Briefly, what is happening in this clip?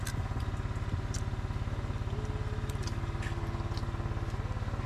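Generator engine running steadily behind the eating area, a constant low hum, with scattered light clicks over it.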